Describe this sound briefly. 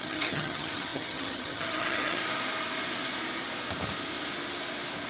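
Fish cakes deep-frying in hot oil on an automated fish cake line: a steady crackling sizzle with many small pops, over a steady machine hum.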